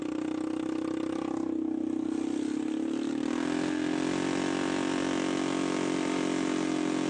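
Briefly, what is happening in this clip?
Motorcycle engine running steadily while riding along a road, heard from on the bike.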